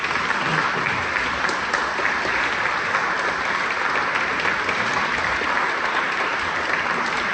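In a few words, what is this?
applause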